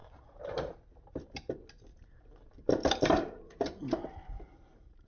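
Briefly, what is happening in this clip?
Metal clinks, taps and knocks of a screwdriver prying at the cylinder head of a Kawasaki KL250 single-cylinder engine and the head being rocked loose on its long bolts.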